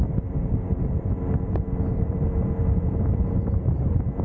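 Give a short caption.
Braaap Moto4 motorcycle engine running under way at a steady speed, mixed with heavy wind rush on the microphone.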